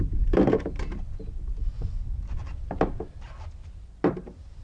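Handling noise: a few sharp knocks with some rubbing in between, the loudest about half a second in and others about three and four seconds in.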